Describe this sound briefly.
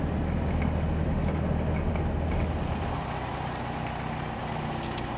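Aircraft tow tractor's engine running steadily, its low hum changing pitch a few times.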